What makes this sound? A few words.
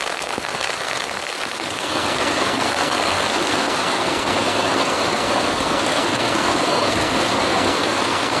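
rain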